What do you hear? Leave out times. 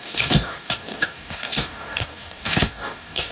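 Plastic-sleeved trading cards being handled and flipped through by hand: a scatter of soft plastic clicks and rustles.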